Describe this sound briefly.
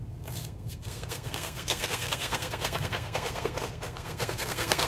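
Shaving brush scrubbing lather onto the face.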